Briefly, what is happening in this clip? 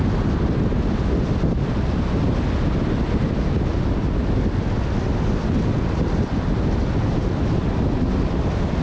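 Steady wind noise buffeting the microphone of a vehicle moving at highway speed, over a constant low rumble from the road.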